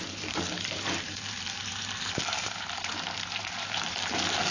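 Tinda (round gourd) pieces sizzling as they sauté on high heat in oil in a clay pot, with a wooden spatula stirring and clicking against the pot, and one sharp knock about two and a half seconds in. The sizzle grows louder near the end.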